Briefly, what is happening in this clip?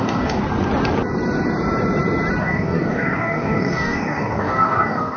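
Busy city street noise with a siren.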